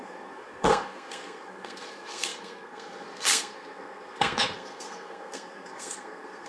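Handling noises as a small cardboard candy box and its lollipop are opened: a sharp knock about half a second in, a short scrape near the middle, then a couple of softer taps and rustles.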